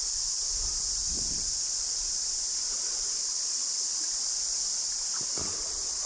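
Cicadas chorusing: a loud, steady, high-pitched shrill drone that doesn't let up.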